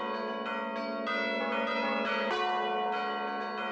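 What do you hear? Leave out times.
Five bronze church bells ringing close up inside the bell chamber, their tones overlapping.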